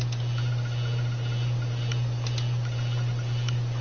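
Steady low hum with a few faint clicks of a computer mouse button as a menu is opened.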